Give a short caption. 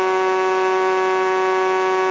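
ND 63 thickness planer running with a steady whine made of several layered tones.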